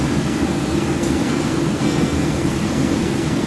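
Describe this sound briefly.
Steady low rumble of a restaurant kitchen's exhaust hood fan over the range and griddle, with a few faint clicks of utensils.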